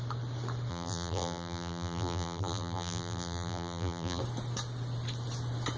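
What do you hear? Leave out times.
A puppy and an adult dog play-wrestling on a bed in a wire crate: scattered light knocks, scuffles and metallic jingles, over a steady low hum.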